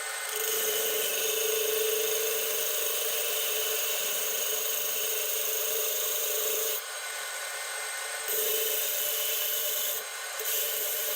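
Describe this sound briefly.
Benchtop mini lathe spinning up with a rising motor whine and running, its cutting tool scraping through a thin tin paint-can lid with a harsh high hiss that breaks off briefly a few times.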